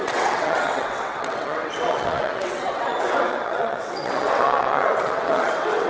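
Squash rally: the rubber ball cracks off rackets and walls a few times, with short high shoe squeaks on the wooden court floor, over steady chatter of voices in the hall.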